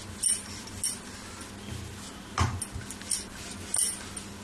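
Wooden rolling pin rolling out stiff dough on a stone countertop: soft low thumps with about five short, sharp clicks and clinks spread across the stretch.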